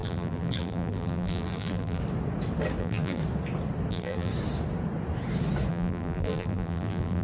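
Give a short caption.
Soft, irregular clicks and smacks of rice being eaten by hand from a metal plate, over a steady low hum.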